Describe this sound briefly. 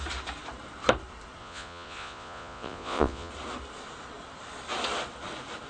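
Irregular knocks, clicks and clatter of plywood pieces and quick-release bar clamps being picked up, set down and tightened on a wooden workbench during a glue-up, with a few dull thuds.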